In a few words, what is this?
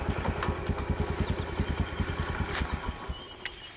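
engine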